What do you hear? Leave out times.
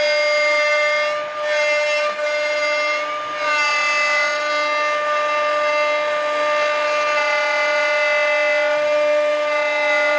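CNC router spindle running with a steady high whine as its bit cuts through plywood.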